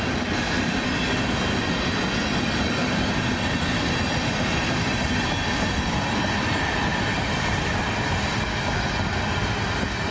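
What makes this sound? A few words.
freight train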